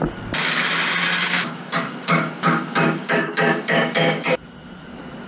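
Hammer driving a 16-penny nail into the end grain of a wooden mast: about ten quick strikes, roughly three a second, that stop suddenly. Just before the strikes, a whirring burst about a second long.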